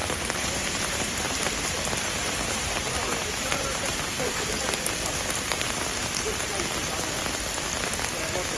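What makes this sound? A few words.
rain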